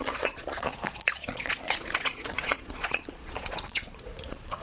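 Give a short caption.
Close-miked chewing with frequent crunches and crackles: a person eating crispy fried chicken.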